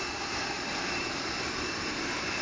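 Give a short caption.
Parked airliner's turbine running on the apron: a steady rushing noise with a constant high-pitched whine over it.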